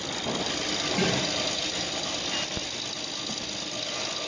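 Snack pellet production line machinery running steadily, a constant mechanical drone with a few steady tones, and one short knock about a second in.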